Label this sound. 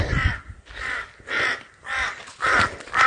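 crow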